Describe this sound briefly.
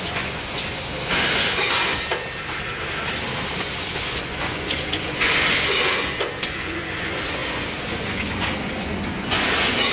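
Rotary premade-pouch filling and sealing machine running: a steady mechanical clatter.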